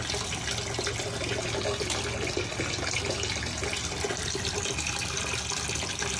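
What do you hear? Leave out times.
Aquarium water trickling and splashing steadily at the tank's surface, with small bubbling ticks.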